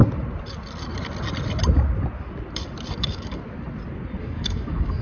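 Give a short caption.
Kayak being tied up to a barnacle-crusted bridge piling: rope rustling and scraping as it is wrapped around a rusty metal rod, with scattered knocks and clicks.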